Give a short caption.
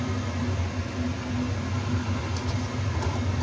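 Steady low hum of a kitchen fan. Over it come scattered clicks and scrapes of a spatula against a wok as braised fish is lifted onto a plate and the sauce is poured over it.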